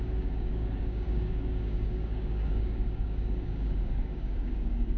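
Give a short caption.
Converted campervan bus driving: a steady low engine and road rumble with a faint constant hum.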